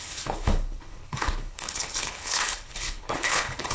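Plastic wrapping and foil trading-card packs crinkling and rustling in hands as a box of basketball cards is opened and its packs pulled out, in a run of short bursts.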